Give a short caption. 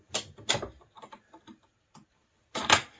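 Metal clicks and knocks as a spreader's mounting clamps and bolts are worked into place on an ATV's metal rear rack, ending with two louder sharp knocks.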